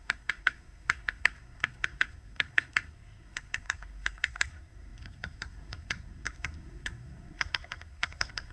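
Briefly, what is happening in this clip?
Keystrokes on a KMG TKL sandwich-mount mechanical keyboard with lubed, filmed Old BCP switches (old black housing, cream stem), a PC plate and Keykobo Sea of Clouds keycaps: clusters of quick key clacks and rapid runs of presses separated by short pauses.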